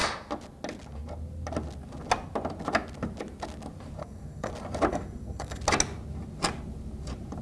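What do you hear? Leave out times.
Wrench tightening the nuts on a steel garage-door hinge that carries a newly replaced roller: irregular sharp metal clicks and knocks, over a low steady hum.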